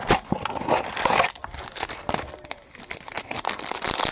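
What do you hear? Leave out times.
A basketball trading-card box and the foil pack inside it are torn open by hand, the wrapper crinkling with many sharp crackles and snaps.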